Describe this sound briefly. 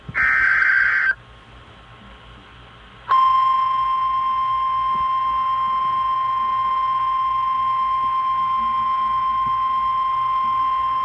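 Emergency Alert System SAME header.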